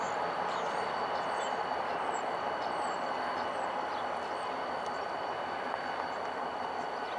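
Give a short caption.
Montana Rail Link diesel-electric locomotive standing with its engine running.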